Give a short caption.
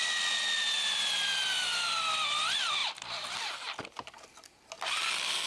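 Electric drill with a twist bit boring through a flat steel bar.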